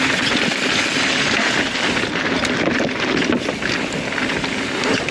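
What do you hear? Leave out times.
Mountain bike riding down a dry, loose dirt trail: steady tyre and trail noise with wind on the microphone and frequent short knocks and rattles from the bike over rough ground.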